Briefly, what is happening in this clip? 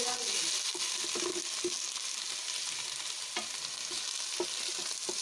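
Chopped onion and garlic sizzling in hot oil in a nonstick pot, with a steady hiss. A wooden spatula scrapes and taps against the pot bottom as they are stirred. This is the sauté stage, the onion softening.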